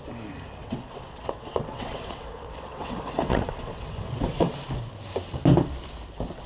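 Unboxing handling noise: a plastic-wrapped bread machine is lifted out of a cardboard box, with plastic rustling and scattered knocks of the machine and box. The knocks come more often in the second half, and the loudest thump falls late on.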